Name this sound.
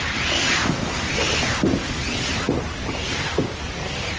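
footsteps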